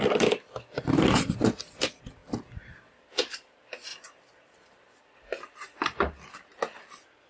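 Cardboard monitor box being handled and opened by hand, flaps rubbing and knocking. A burst of scraping and rustling about a second in, scattered light taps after, and another bout of rustling near the end.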